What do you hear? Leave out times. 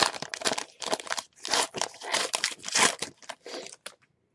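Foil wrapper of a hockey card pack being torn open and crinkled by hand.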